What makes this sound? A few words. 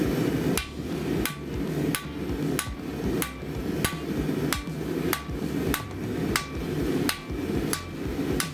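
hammer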